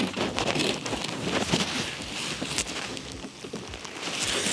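Microphone handling noise from a phone being moved and pushed through a tight gap: an irregular jumble of rubbing, scraping and knocks against the mic.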